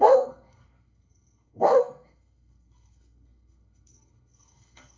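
A beagle barking twice, two short sharp barks about a second and a half apart.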